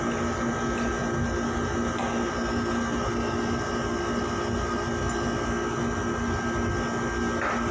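A steady machine hum holding several fixed tones, with a light click of cutlery about two seconds in and a sharper one near the end.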